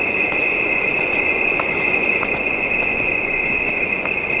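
Crickets trilling steadily and faintly as a night ambience, one continuous high-pitched trill over a soft background hiss.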